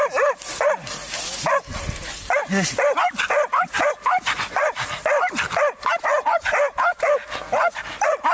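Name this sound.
dog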